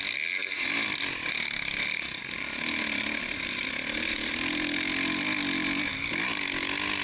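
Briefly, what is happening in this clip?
Kawasaki dirt bike engine being ridden hard, revving up and down as the throttle opens and closes.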